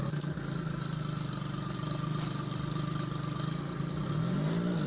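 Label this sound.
car engine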